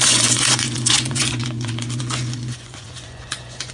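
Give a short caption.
Foil wrapper of a 2018-19 Upper Deck Artifacts hockey card pack crinkling as it is torn and peeled open.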